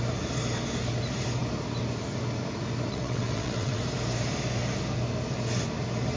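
Steady low hum of steam-pressing equipment, with the soft hiss and rub of a hose-fed industrial steam iron being pressed and slid over a wool suit trouser leg. A couple of faint, brief hisses come through about a second in and near the end.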